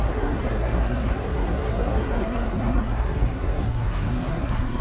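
Car engine pulling hard under load at speed, heard from inside the car, its note climbing slowly over a constant rush of road and wind noise.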